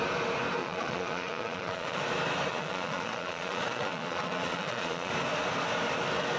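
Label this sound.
propane torch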